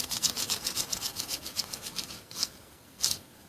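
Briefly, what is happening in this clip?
Irregular short scratchy, rustling noises, some coming in quick runs.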